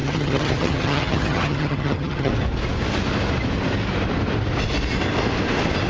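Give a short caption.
Double-stack intermodal well cars of a long freight train rolling past: a steady rumble of steel wheels on the rails.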